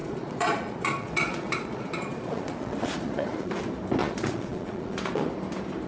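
Steel screwdriver tapping on a metal colander worn as a helmet: sharp metallic clinks with a short ring. A quick run of loud clinks starts about half a second in, followed by fainter, irregular taps.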